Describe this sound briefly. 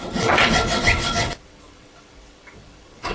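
Hacksaw cutting through a square steel tube held in a vise.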